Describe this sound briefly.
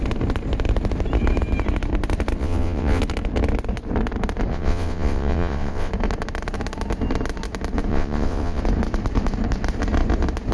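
SpaceX Super Heavy booster's Raptor engines during ascent: a loud, continuous low rumble full of sharp crackling.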